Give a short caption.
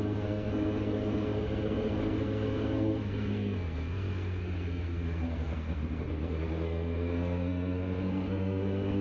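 Motorcycle engine running at low speed in slow traffic, heard from the rider's seat.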